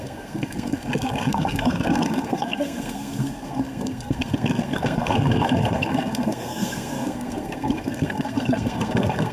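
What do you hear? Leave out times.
Scuba divers breathing through regulators underwater.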